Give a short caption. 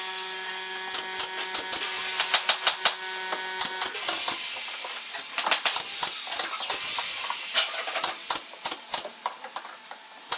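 Power drill driving screws into pine boards.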